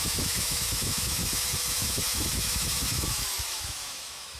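Total TG105136 corded impact drill with an empty chuck running free at speed with no load, quite smooth. About three seconds in the trigger is released and the motor winds down with a falling whine.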